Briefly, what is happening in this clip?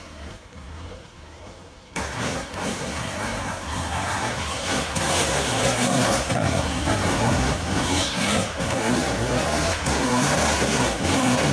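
Enduro dirt bikes ridden past one after another, engines revving up and down with the throttle.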